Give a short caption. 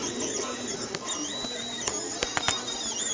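Filament 3D printer running: the stepper motors whine in short tones that keep jumping up and down in pitch as the print head changes speed and direction, with a few sharp clicks.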